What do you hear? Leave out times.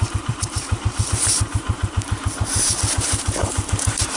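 Honda CG125 motorcycle's single-cylinder four-stroke engine running at low revs.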